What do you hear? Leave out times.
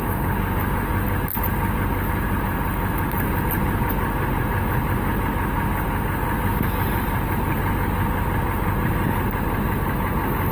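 A vehicle engine idling steadily.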